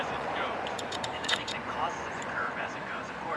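Indistinct voices over a steady background of outdoor noise, with a few short clicks a little over half a second in.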